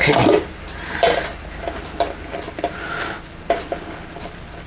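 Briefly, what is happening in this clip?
Handling noises as a poured canvas is held by its edges and tilted on a round stand: scattered light clicks and taps.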